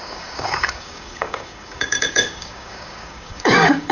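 A few quick ringing clinks on a glass pickle jar about halfway through, then a sharp cough near the end.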